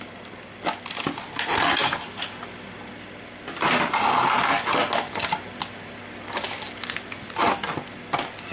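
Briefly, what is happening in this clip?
Hands handling board-game cards and packaging on a table.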